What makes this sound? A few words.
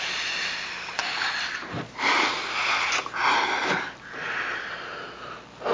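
kissing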